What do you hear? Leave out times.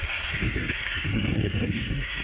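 FM static hissing from the small speaker of a Ritmix RPR-7020 portable receiver tuned to 93.50 MHz, a weak sporadic-E signal buried in the noise with no clear programme coming through.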